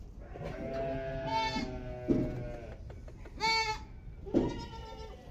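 Goats and young kids bleating, a string of separate calls: one drawn out about half a second in, the loudest about three and a half seconds in, with shorter ones between and after.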